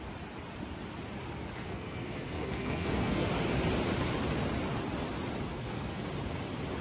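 Ocean surf breaking against a rock ledge, a wave surging and washing over the rocks about three seconds in, then easing back.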